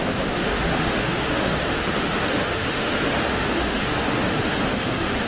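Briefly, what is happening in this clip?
Heavy rain pouring steadily.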